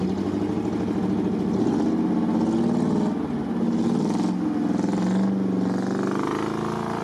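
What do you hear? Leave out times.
4x4 off-road vehicle's engine revving hard as it drives through deep mud ruts, the revs rising and falling.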